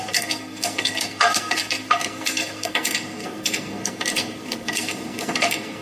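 Irregular sharp metallic clicks and ticks, several a second, as a hydraulic shop press pushes the old rear wheel bearing out of a 2002–2005 Ford Explorer rear knuckle, over a low steady hum. The bearing shell has been shocked loose beforehand and is moving out freely under the press.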